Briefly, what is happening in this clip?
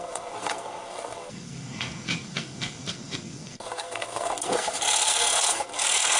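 Small wooden toy parts handled and rubbed by hand.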